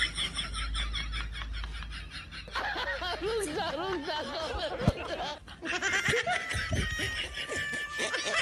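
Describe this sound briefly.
Laughter in long runs of quick, repeated bursts.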